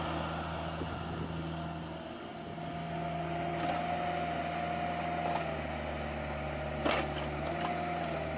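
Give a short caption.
Kubota KX121-3 mini excavator's four-cylinder diesel running while the boom, arm and bucket are worked, with a steady whine that dips and returns as the controls are moved. A few sharp clicks and knocks.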